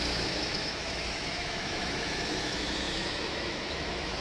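Go-kart engines running steadily around an indoor kart track, a continuous engine drone with faint rising and falling pitch as karts accelerate and pass.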